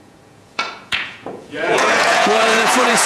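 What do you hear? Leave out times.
Snooker cue striking the cue ball with a sharp click.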